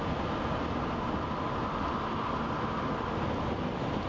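Steady road and tyre noise of a moving car, heard inside its cabin.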